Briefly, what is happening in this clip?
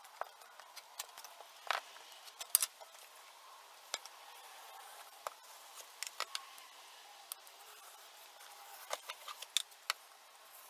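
Handheld edge-banding trimmer and utility knife shaving the overhanging iron-on wood veneer edge banding off plywood edges: a quiet scraping with irregular sharp clicks and snaps throughout.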